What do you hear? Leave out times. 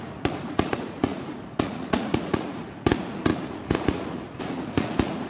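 Aerial fireworks display.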